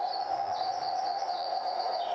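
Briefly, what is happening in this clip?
Live experimental noise performance: a steady mid-pitched drone.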